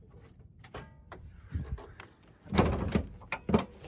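Car hood being opened: a few light clicks, then a loud clunk and rattle about three seconds in, and a second sharp clunk just before the end.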